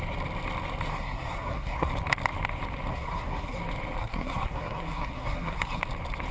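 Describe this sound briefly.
Off-road vehicle driving along a rough dirt trail, heard from a hood-mounted camera: a loud, steady rumble of engine and rushing air, with scattered knocks and rattles from bumps in the track.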